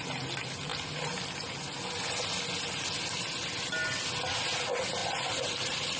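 Sliced red onions sizzling in hot oil in a steel pot, being fried toward golden brown while stirred with a metal spoon. A few sharp clinks of the spoon against the pot come in the second half.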